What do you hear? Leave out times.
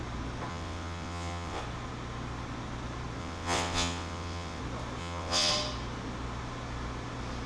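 Commercial kitchen at work: a steady low hum of ventilation and equipment, with scattered clinks and knocks of pans, plates and utensils.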